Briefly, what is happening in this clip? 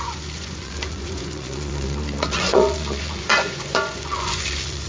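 Stir-fried glass noodles sizzling in a metal wok, with a metal spatula scraping and clinking against the wok and serving bowl several times as the noodles are dished up, over a low steady hum.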